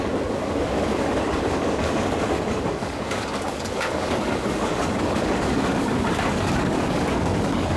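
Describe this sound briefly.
Model freight train running on a model railway layout, its wagon wheels clicking over the track in a continuous clickety-clack.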